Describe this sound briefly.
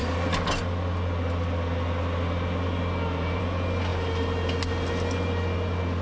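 Brushcat rotary brush cutter running on a skid-steer loader, a steady, unbroken machine drone from the engine and spinning cutter. Scattered sharp cracks and snaps of brush being cut come through it a handful of times.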